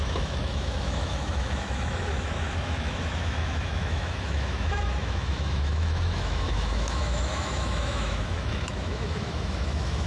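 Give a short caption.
Street traffic: cars, a van and a motorcycle passing close by, a steady low rumble of engines and tyres that swells a couple of times as vehicles go by.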